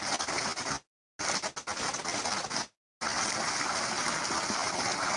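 Steady outdoor background hiss at a lakeside, with no clear single event. The sound cuts out completely twice, briefly about a second in and again about three seconds in: dropouts from a patchy mobile livestream connection.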